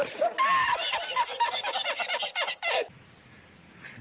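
A man laughing, a long string of quick laughs that stops abruptly about three seconds in. Faint room noise follows.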